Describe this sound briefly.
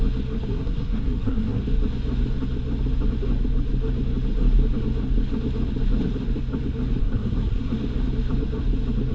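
Fishing boat's inboard engine running steadily under way: a constant low drone with a steady hum.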